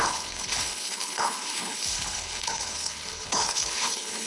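Mashed potato and vegetable filling being stirred in a stainless-steel pan over the heat: a utensil scrapes and knocks sharply against the pan several times over a soft sizzle.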